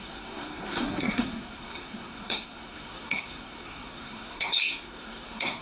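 Metal fork clinking against a white ceramic bowl while stirring steamed fish pieces in soy sauce: about ten sharp clinks at uneven intervals.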